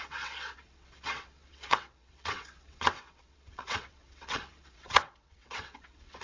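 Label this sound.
knife chopping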